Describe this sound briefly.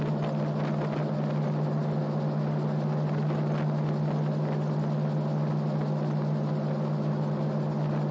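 RAF 2000 gyroplane's engine and pusher propeller running steadily, heard from the cockpit over wind and rotor noise.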